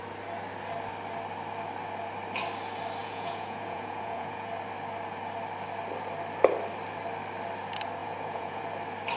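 Operating-theatre ambience: a steady hum and hiss of equipment with faint, evenly repeated monitor beeps, and a few sharp clicks of steel surgical instruments as the abdominal wound is sutured. The loudest click comes about two-thirds of the way through.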